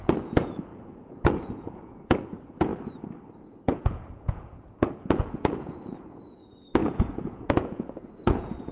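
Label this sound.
fireworks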